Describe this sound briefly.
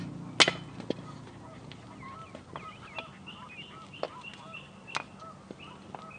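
Hatchet splitting firewood on a wooden chopping block.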